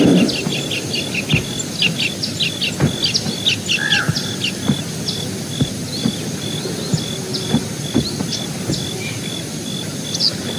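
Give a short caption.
Wild outdoor ambience: many small birds chirping and calling in short bursts over a high, steady pulsing insect note.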